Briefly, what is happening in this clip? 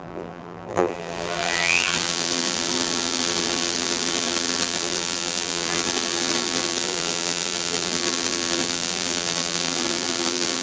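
Homemade 2-inch belt grinder switched on.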